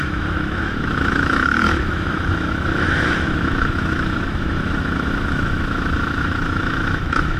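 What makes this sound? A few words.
quad bike engine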